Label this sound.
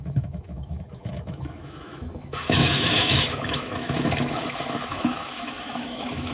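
faucet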